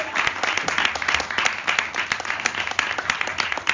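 Audience applauding, a dense, steady patter of clapping. A short cheer from the crowd trails off in the first half-second.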